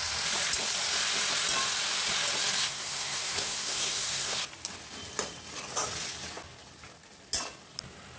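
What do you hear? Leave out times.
A taro-leaf and chickpea mixture sizzles in a wok while a spatula stirs it and scrapes against the metal, with a few sharp knocks of the spatula on the pan.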